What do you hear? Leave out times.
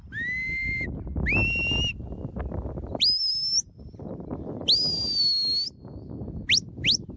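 A series of whistled commands to a working sheepdog.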